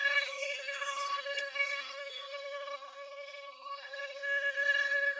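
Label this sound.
siren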